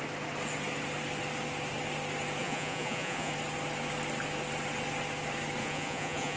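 Koi pond filtration equipment running: a steady machine hum under an even hiss of moving water, with a couple of faint ticks near the end.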